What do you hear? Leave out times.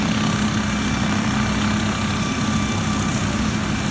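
An air ambulance helicopter idling on the ground: a steady engine hum with a constant whine that holds level throughout.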